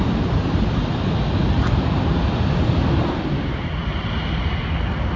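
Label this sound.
jet engine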